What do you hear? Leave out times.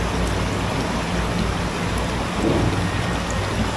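Steady noisy ambience over a low steady hum.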